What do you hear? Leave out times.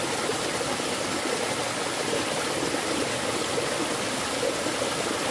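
Shallow forest stream flowing over rocks: a steady rush of running water.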